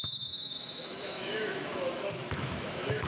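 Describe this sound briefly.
Overlapping voices and chatter echoing in a large gym, with a basketball bouncing on the hardwood floor.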